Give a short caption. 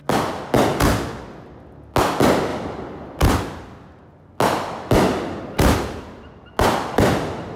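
Consumer fireworks and firecrackers going off in a street: a run of sharp, echoing bangs.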